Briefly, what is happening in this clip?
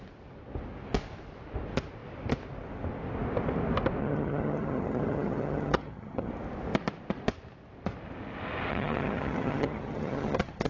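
Fireworks display.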